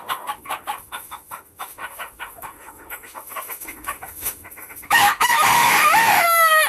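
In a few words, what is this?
rooster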